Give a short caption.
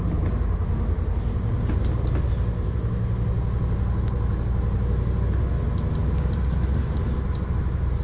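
Scania N230UD double-decker bus running along in town traffic, heard from inside the passenger saloon: its five-cylinder diesel engine gives a steady low rumble, with short rattles and clicks from the bodywork now and then.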